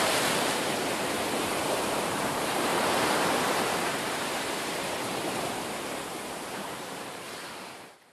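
Ocean surf: a steady wash of breaking waves that slowly eases down and drops away sharply near the end.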